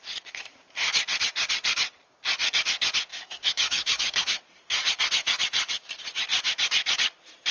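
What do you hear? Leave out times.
Sandpaper rubbed by hand over an olive-wood bracelet.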